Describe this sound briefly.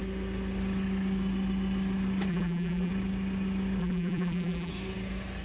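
JCB telehandler's diesel engine running steadily at idle, heard from inside the cab.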